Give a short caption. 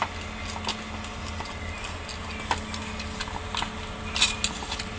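Small plastic toy meat grinder being handled and worked with marshmallow candies inside: irregular light clicks, taps and rattles of hard plastic over a faint steady hum.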